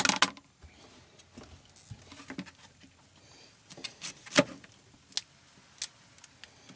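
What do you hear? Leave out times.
Kitchen prep: a knife tapping through broccoli onto a plastic cutting board in scattered sharp clicks and knocks.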